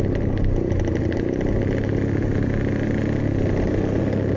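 Motorcycles cruising together at a steady speed: even engine and exhaust running from the camera bike and the Yamaha RX King two-stroke motorcycles riding just ahead.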